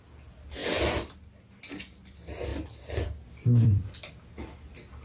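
Noodles being slurped from a bowl, one loud slurp about a second in and smaller slurps after, with light clicks of chopsticks against bowls and a brief voiced grunt near four seconds.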